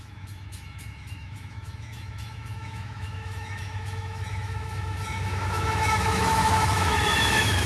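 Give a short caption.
Canadian Pacific diesel freight locomotives approaching and passing close, the engines' low rumble growing louder, with the air horn sounding steadily and loudest as the locomotives go by.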